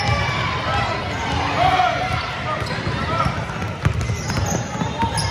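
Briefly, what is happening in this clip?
Basketball bouncing on a hardwood gym floor, with many spectators' voices echoing around the hall.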